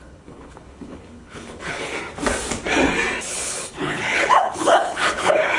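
Heavy breathing and gasps from people struggling at close range, starting about one and a half seconds in, with short pitched vocal cries joining later.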